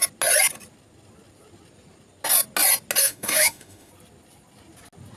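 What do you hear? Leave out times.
A carrot being grated on a flat stainless-steel hand grater.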